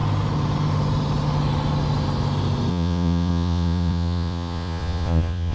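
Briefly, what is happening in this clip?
Single-engine piston aircraft engine and propeller, heard loud from inside the small cabin as the plane rolls along the runway; the engine note shifts several times as power changes. A thin high steady tone comes and goes over it.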